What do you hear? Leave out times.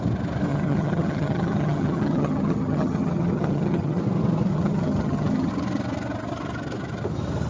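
A KAI diesel-electric locomotive and its passenger coaches passing close by.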